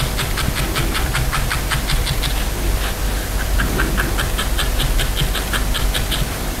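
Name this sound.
felting needle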